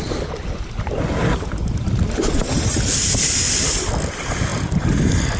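Wind buffeting the microphone, with small waves lapping at the loch shore and a brief hissing rush about three seconds in.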